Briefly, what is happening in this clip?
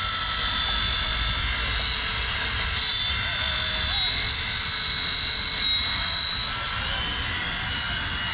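Eachine E129 micro RC helicopter in flight, its motor and rotor giving a steady high whine that rises and dips in pitch a few times.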